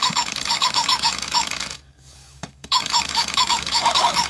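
Tekno robot dog toy's walking mechanism running with rapid plastic clicking of its gears and leg joints, stopping for just under a second about two seconds in and then starting again. One of the toy's legs is broken.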